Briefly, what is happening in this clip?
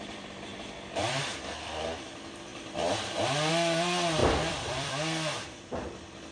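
Two-stroke chainsaw revved in repeated bursts, its pitch climbing and falling each time, dropping back to a lower idle between bursts.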